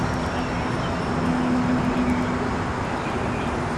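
Steady background traffic noise with a constant low engine hum.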